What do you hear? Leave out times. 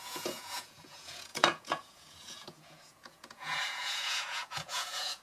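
Fingernails and fingertips scratching and rubbing across a polystyrene foam packing block.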